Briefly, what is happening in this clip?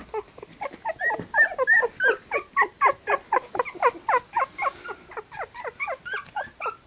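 Three-week-old Tibetan Terrier puppies whimpering and squeaking.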